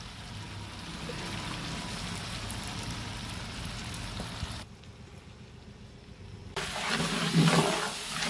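Chopped vegetables sizzling in hot oil in a large aluminium cooking pot, with steam rising as green chilli sauce is squeezed in. The sizzle is steady, drops away suddenly about four and a half seconds in, and comes back louder and rougher near the end.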